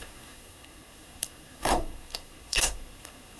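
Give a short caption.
Hands kneading, folding and poking clear slime with crushed eyeshadow mixed in.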